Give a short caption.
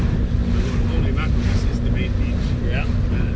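Motorboat engine running steadily at cruising speed, a constant low drone, with wind buffeting the microphone and water rushing along the hull.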